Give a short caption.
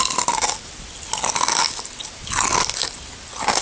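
A person biting into and chewing kohakutou (crystallised agar candy) pretzels close to the microphone.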